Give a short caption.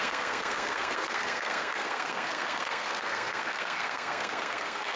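An audience applauding.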